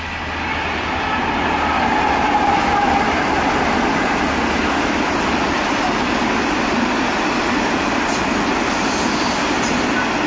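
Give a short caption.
Freight train led by two G class diesel locomotives approaching from a distance.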